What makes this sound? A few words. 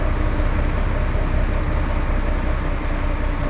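truck engine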